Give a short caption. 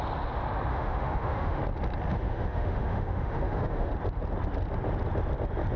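Steady rolling rumble of a velomobile underway: tyre noise on the paving and wind over the nose-mounted camera.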